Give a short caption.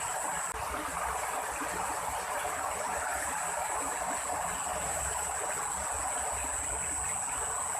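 Steady rushing of stream water.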